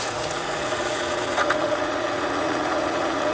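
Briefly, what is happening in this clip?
Intex 635T cartridge filter pump running steadily, pumping water through its hoses: an even motor hum of several fixed tones over a constant hiss.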